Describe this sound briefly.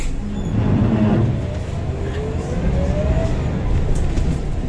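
Scania L94UB Wright Solar single-deck bus heard from inside the saloon while under way: steady engine and drivetrain rumble with whines that glide up and down.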